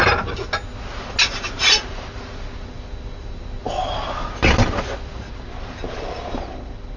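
About five sharp metal clinks and knocks from steel knife blades being handled, the loudest about one and a half seconds in and again about four and a half seconds in.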